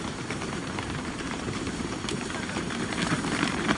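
Railway station ambience beside a standing double-decker passenger train: a steady low rumble and hiss with scattered faint clicks, getting a little louder about three seconds in.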